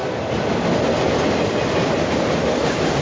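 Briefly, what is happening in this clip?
Norfolk Southern freight train led by two GE ES44DC locomotives sounding its horn as it approaches.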